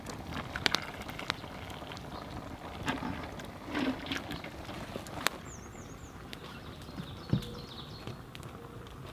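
A steel stock pot and a small metal cup being handled, with a few sharp clanks and knocks and some scraping, over the rustle of dry leaves.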